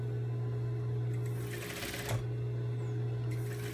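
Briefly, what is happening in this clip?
Sewing machine edge-stitching satin fabric in several short runs over a steady motor hum.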